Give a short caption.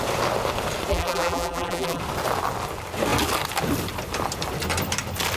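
Pickup truck towing a snowmobile trailer, driving slowly over frozen, rutted ground: crunching and cracking under the tyres, with sharp knocks and rattles.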